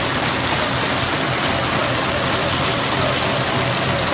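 Paper bag making machine running steadily: an even mechanical whirr of rollers and drive with a low hum underneath as the paper web feeds through.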